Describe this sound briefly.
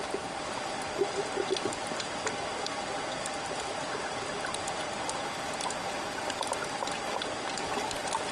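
Underwater sound picked up by a submerged camera: a steady hiss with a faint hum, sprinkled with scattered crackling clicks.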